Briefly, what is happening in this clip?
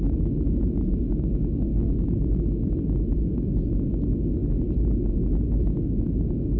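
Cabin noise inside a Ryanair Boeing 737-800 on descent: loud, steady engine and airflow noise.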